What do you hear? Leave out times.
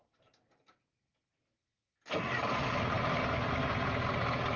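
Caterpillar 3208 V8 diesel engine.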